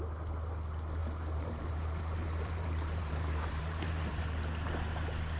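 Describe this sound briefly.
River water running over shallow rocky riffles, a steady rush.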